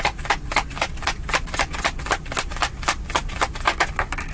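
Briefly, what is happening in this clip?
Tarot deck being shuffled in the hands.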